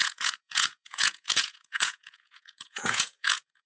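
Plastic Rubik's Cube layers being twisted by hand in quick succession: a run of about nine short clacking, rasping turns, irregularly spaced.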